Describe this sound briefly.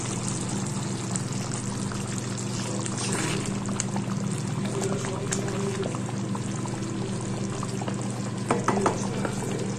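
Thick shahi paneer gravy simmering in a pan, bubbling and spitting steadily as a wooden spatula stirs it, over a steady low hum.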